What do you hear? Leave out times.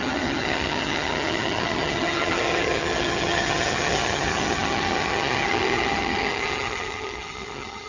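E231-900 series electric commuter train accelerating away from a station platform: the whine of its VVVF-inverter traction motors climbs slowly in several tones together over the rumble of the wheels on the rails.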